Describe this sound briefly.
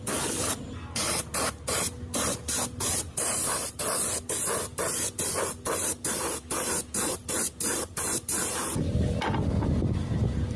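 Compressed-air paint spray gun hissing as it sprays paint, the hiss cut by many short gaps as the trigger is pulled and released.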